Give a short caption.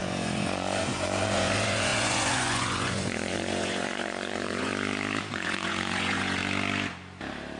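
Honda XR650R's big liquid-cooled single-cylinder four-stroke engine on the throttle as the motorcycle is ridden toward and past, in three passes that each cut off suddenly. Each pass builds from far off to loud, the engine note rising and falling as the throttle is worked.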